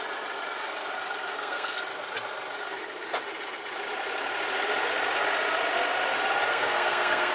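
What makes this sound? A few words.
tractor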